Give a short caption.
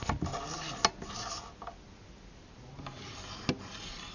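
Faders of Audio Imperia FVDE MKI and MKII MIDI CC controllers being slid up and down by hand, giving a faint sliding noise with several sharp clicks. This is a comparison of fader noise between the two units: the MKII's faders are smoother and feel more solid, and the MKI's are a bit looser.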